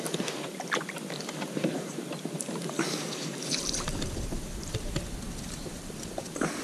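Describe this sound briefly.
Small knocks and clicks of fishing gear being handled against a plastic kayak.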